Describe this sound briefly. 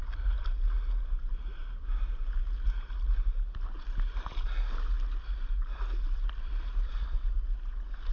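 Wind buffeting a board-mounted camera's microphone in a steady low rumble, over water sloshing and lapping against a stand-up paddleboard, with occasional sharp splashes from the paddle and chop.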